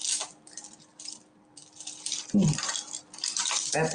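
Light metallic clinks and jingles of tangled jewellery chains being picked apart by hand, in several brief bursts.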